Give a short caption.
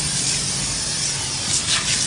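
Aerosol snow-spray can hissing in a long continuous jet as foam is sprayed over a person's head and back. A low rumble.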